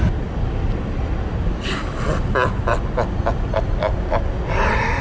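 A woman laughing in a quick run of short bursts, ending in a longer high-pitched squeal of laughter near the end, over steady low background noise.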